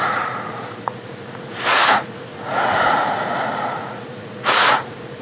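A person breathing close to the microphone: two short, sharp breaths about one and a half and four and a half seconds in, with longer, softer breaths between them.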